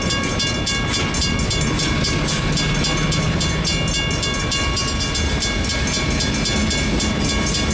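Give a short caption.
Federal Signal mechanical railroad crossing bell ringing with rapid, even strokes over the rumble of a passing train.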